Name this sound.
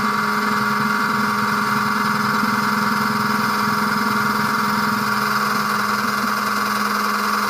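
oil extractor pump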